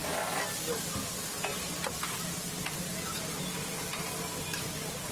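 Scrambled eggs sizzling on a large flat griddle while a metal spatula stirs and scrapes them, with scattered sharp clicks of the spatula against the griddle over a steady low hum.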